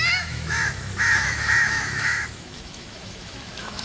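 Crows cawing: a quick run of short calls, then a few longer harsh caws that stop about two and a half seconds in.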